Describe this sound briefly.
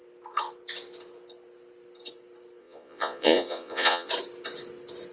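Hand threading die being turned on an aluminum rod held in a vise.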